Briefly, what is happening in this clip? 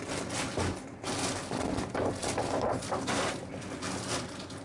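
Paper rustling and light handling noises: a string of soft, irregular brushes and taps.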